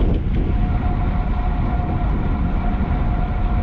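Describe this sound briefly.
Steady wind and rolling noise on a camera riding along on a bicycle.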